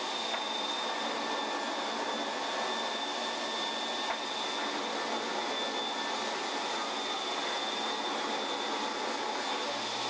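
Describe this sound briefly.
Powr-Flite carpet extractor's vacuum motor running loud and steady with a high whine, as its cleaning wand is pulled across the carpet.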